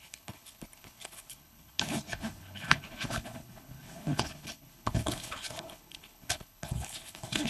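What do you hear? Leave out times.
Stylus pen packaging being handled: a cardboard box with a foam insert, a cable and a paper manual.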